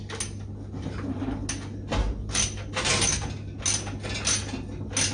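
Socket ratchet clicking in short bursts, about ten strokes, as a fuel pump mounting bolt is tightened, over a steady low hum.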